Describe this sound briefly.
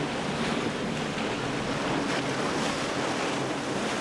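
Boat motors droning and shifting in pitch over the steady wash of breaking waves at an inlet, with wind buffeting the microphone.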